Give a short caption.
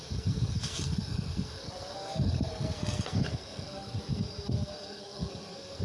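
Handling noise as embroidered lawn fabric and a paper catalogue card are moved about close to the camera: irregular soft bumps and knocks with light rustling.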